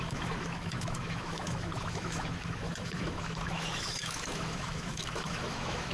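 Small waves lapping and sloshing against the hull of an anchored fishing boat, with wind on the microphone. A few faint clicks and knocks come about two and a half to four seconds in.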